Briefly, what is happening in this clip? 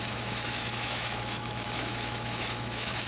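Crinkling and rustling of wrapping as a bundle is pulled open by hand: a steady run of small irregular crackles.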